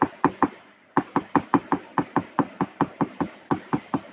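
Rapid hammer taps, about five a second with a short break about a second in, on a metal punch held against a small transformer's core, driving the core pieces out of the bobbin.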